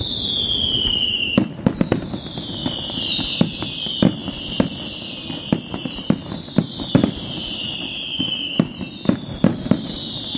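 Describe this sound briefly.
Fireworks display.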